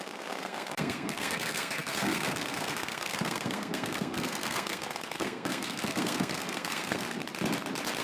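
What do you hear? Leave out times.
Strings of firecrackers burning on the ground.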